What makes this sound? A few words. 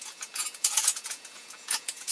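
drill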